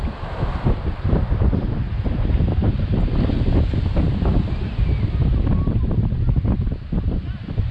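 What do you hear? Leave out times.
Wind buffeting the microphone: a gusty low rumble that rises and falls unevenly.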